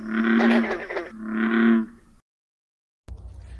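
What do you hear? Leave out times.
Recorded calls of northern Wisconsin frogs and toads (wood frog, boreal chorus frog, spring peeper, northern leopard frog, American toad, gray treefrog, green frog and American bullfrog), played in the order of their breeding season. High repeated chirps come first.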